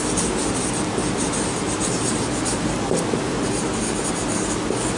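Marker pen writing on a whiteboard: a run of short, high, scratchy strokes of the felt tip. A single sharp knock about three seconds in.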